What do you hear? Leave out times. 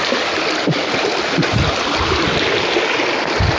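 Steady rush of a small forest stream, growing slightly fainter, with a few faint knocks and rustles from footsteps through undergrowth.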